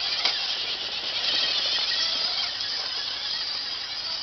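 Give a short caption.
1:10 scale RC rock crawler crawling over wet stones, its electric motor and drivetrain running in a steady hiss with a few clicks of tyres on rock, fading slowly as it drives away.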